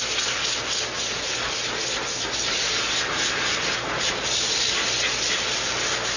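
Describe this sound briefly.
High-velocity pet dryer blasting air through its hose onto a wet dog's coat.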